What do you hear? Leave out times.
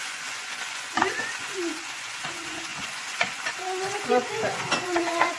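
Pieces of bell pepper and pineapple sizzling as they fry in a frying pan, with a steady hiss, stirred with a wooden spatula that knocks against the pan a few times.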